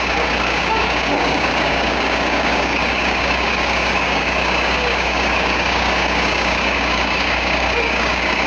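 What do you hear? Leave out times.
Garbage truck's diesel engine running steadily close by.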